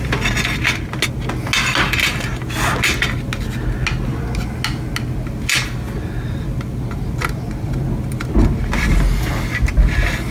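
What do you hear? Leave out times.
Sharp metallic clicks and taps of a hand tool and parts knocking against a metal mint tin.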